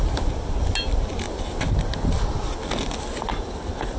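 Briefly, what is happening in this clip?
Scattered light clicks and taps of a plastic metal-detector shaft and arm rest being handled and turned over by hand.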